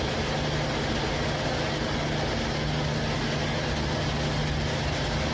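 Steady background hum with an even hiss, unchanging throughout, like a fan or appliance running.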